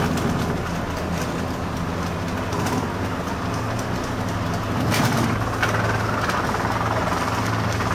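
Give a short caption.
Electric model trains running on the track: a steady motor hum with wheels rolling on the rails and a few sharp clicks.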